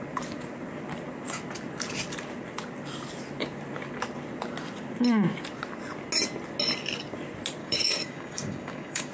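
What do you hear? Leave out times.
A metal fork clicking and scraping on a plate, with close-up chewing of a breakfast mukbang meal.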